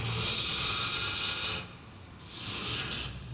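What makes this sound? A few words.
hiss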